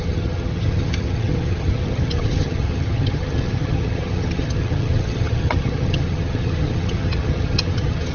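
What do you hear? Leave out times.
Small metallic clicks and scrapes of razor blades prying at the cap of an aluminium COMAND controller knob, scattered and irregular, over a steady low background hum.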